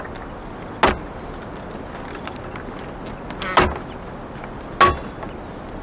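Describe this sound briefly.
Axe chopping into a log, five sharp strikes at uneven intervals, as the log is hewn square.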